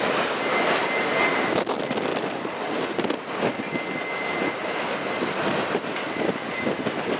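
Freight cars of a long Canadian Pacific train rolling past, a steady rumble with irregular clicks and knocks from the wheels and a thin high wheel squeal that comes and goes.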